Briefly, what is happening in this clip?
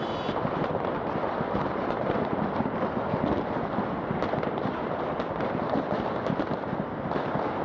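Strings of firecrackers and fireworks going off in a dense, continuous crackle, a steady loud barrage of pops with no break.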